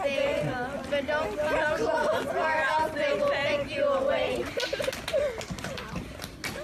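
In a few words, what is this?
group voices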